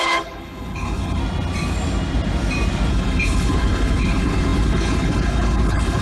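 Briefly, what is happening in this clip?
Union Pacific locomotive's Nathan K3HA three-chime air horn blowing for a grade crossing.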